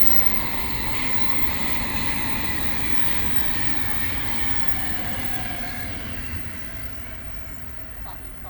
淡水區竿蓁里, New Taipei City - soundwalk
Walking along the track beside the MRT, Take a walk, Bicycle voice, MRT trains
Please turn up the volume a little. Binaural recordings, Sony PCM D100+ Soundman OKM II
New Taipei City, Taiwan, 5 April